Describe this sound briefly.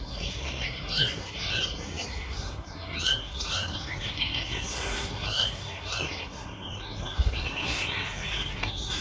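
Birds chirping: many short, overlapping chirps throughout, over a faint low rumble.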